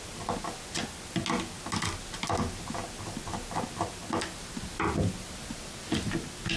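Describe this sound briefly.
Screwdriver working the small screws out of a Condor MDR3 pressure switch: irregular light metallic clicks and taps with a few duller knocks as the switch's plastic and metal housing is handled.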